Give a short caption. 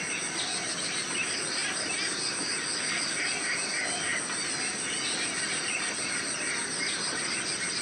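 Steady high-pitched insect trilling, with many small bird chirps scattered over it throughout.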